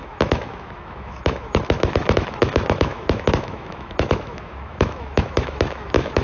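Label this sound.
fireworks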